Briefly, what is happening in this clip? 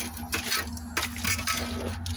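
Damaged 1500 mAh 6S lithium-polymer drone battery venting thick smoke without catching fire. It gives off irregular sharp crackles and pops throughout, over a steady low hum.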